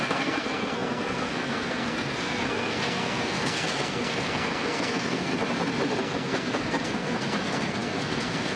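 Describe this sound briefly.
Empty intermodal well cars of a long freight train rolling steadily past, their wheels running over the rails.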